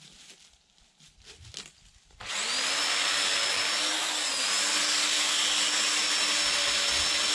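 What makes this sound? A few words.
chainsaw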